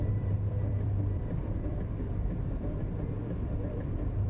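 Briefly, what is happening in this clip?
Car engine and tyre noise heard from inside the cabin while driving: a steady low drone over road rumble.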